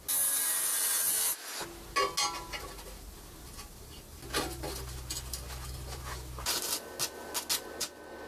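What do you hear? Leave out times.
Metalworking on a welded steel tube frame.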